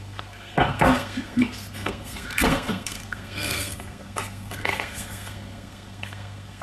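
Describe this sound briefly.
Pliers prying metal backing tabs out of a wooden picture frame: irregular sharp metallic clicks and clinks as the tabs are gripped, worked free and dropped onto the tabletop.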